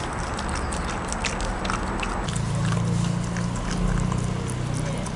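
A dog eating fried egg from a glass bowl: quick, wet chewing and licking with many small clicks of tongue and teeth. A low steady hum joins about halfway through.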